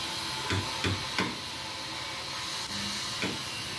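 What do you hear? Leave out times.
Slide-hammer dent puller knocking as it pulls a dent out of an auto-rickshaw's rear body panel.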